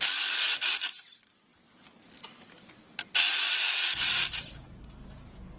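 Corded rotary hammer driving a large twist bit into a steel bar in two loud bursts, each a little over a second long, with a quieter pause between them. The drill is run at reduced power through a speed regulator.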